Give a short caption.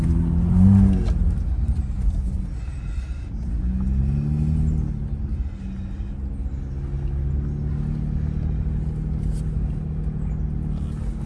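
Jeep Gladiator engine running at low trail speed, heard from the open-top cab. The engine note rises and falls briefly a couple of times as the throttle is worked.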